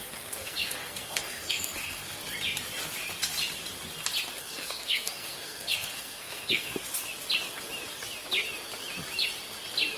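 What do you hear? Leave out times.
Rainforest ambience.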